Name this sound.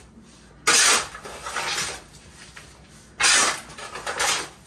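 shovel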